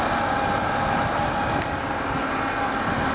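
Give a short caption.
Fire truck's aerial ladder extending under hydraulic power: the truck's engine and hydraulic pump run steadily, with several held tones over a mechanical hum.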